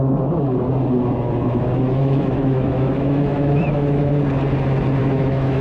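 Gas-powered jetsurf board's two-stroke engine running steadily at speed, with a brief dip in pitch about half a second in, over the rush of water.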